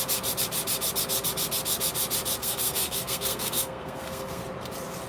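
Sandpaper rubbed by hand over a paper model part in rapid, even back-and-forth strokes that stop a little before four seconds in. The sanding roughens the surface so glue will hold.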